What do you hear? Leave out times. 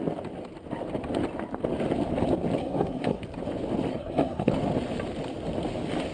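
Mountain bike rolling down rocky dirt singletrack.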